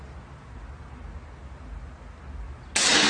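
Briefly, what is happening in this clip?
Evanix K550 PCP revolver-action air rifle being shot.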